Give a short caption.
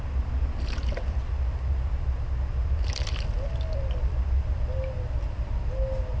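Female summer tanager bathing in a concrete birdbath.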